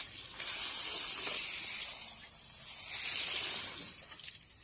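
Water from a metal watering can's rose spraying onto ash-covered soil and charred sticks: an even hiss that swells twice and eases off near the end.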